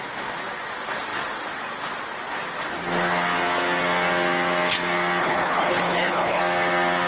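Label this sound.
ship horn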